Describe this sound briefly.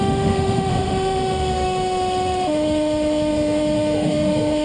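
Electric motor and propeller of a 1200 mm depron flying wing in flight, heard from its onboard camera: a steady whine over a rush of wind.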